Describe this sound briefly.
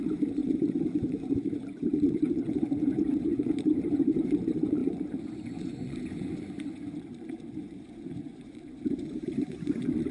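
Scuba regulator exhaust bubbles from the filming diver, heard underwater.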